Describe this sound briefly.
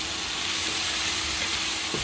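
Chicken and onion frying in a nonstick pan on an induction cooktop.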